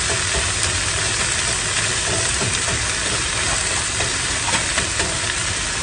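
Akabare chillies and lemon pieces frying in oil in a pan, a steady sizzle, as a wooden spoon stirs the chillies.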